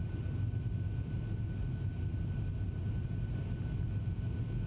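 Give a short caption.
Boeing 737-700's CFM56-7B jet engines heard from inside the cabin while climbing after takeoff: a steady deep drone with a thin, unchanging whine above it.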